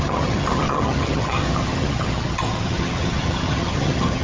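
A handful of light, irregular clicks and taps as a duplex wall receptacle is pushed into a plastic electrical box and its mounting screws are driven with a screwdriver, over a faint steady low hum.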